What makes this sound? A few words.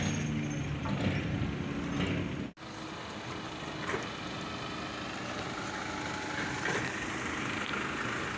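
vehicle engine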